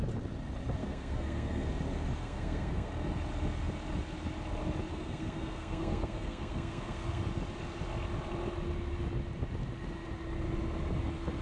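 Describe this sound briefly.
Piaggio Beverly 300 scooter's single-cylinder engine running under way.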